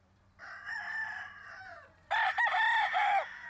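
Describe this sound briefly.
Several roosters crowing one after another, about nine crows, some overlapping.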